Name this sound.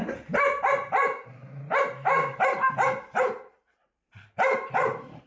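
dog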